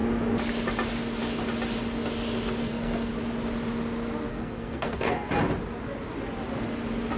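Florida spiny lobster halves sizzling in a hot sauté pan on a gas range, starting about half a second in, over a steady low hum; a few metal clanks about four and a half seconds in.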